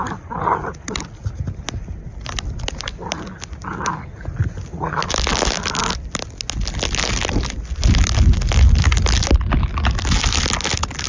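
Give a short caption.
Puppies play-fighting.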